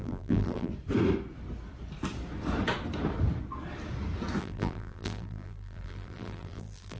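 Irregular knocks, clunks and rustling as old car carpet and interior trim are worked loose and pulled out by hand, with the loudest knock about a second in.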